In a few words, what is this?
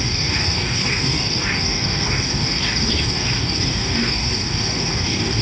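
bird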